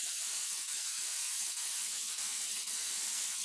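Loud, steady hiss of steam from a steam locomotive, cutting in and stopping abruptly.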